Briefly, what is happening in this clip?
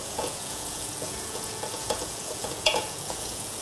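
Onions sizzling steadily as they fry in a pot, with a few scrapes of a wooden spoon stirring them against the pot.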